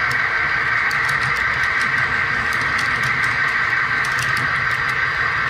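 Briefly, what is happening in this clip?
Model railroad freight cars rolling past on model track: a steady rolling hiss from the metal wheels with a light, irregular patter of clicks as they cross rail joints.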